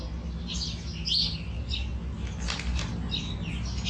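Repeated short, high-pitched animal chirps, several a second, the loudest about a second in, over a faint steady low hum.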